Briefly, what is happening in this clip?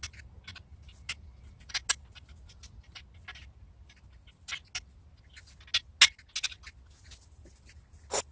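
Small metal clicks, taps and scratches of angle-pipe greenhouse frame parts and connectors being handled and fitted together.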